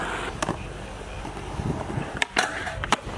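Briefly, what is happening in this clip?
Skateboard wheels rolling on concrete, broken by repeated sharp clacks of tails popping and boards slapping down as tricks are tried on a low portable rail.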